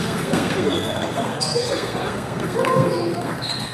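The sound of a busy table tennis hall: a background murmur of many voices, with light knocks and short high pinging tones from play.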